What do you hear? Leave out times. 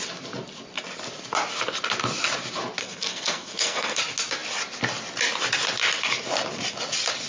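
Kraft paper being folded by hand: irregular crinkling rustles and rubbing as fingers press and smooth the creases flat.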